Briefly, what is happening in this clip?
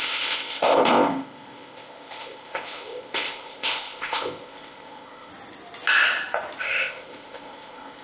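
Eggplant sizzling as it is stirred in a frying pan.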